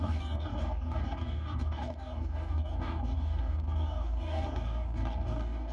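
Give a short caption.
On-board sound of an off-road vehicle driving a dirt road: its engine and drivetrain running at a steady pace, with a constant low rumble.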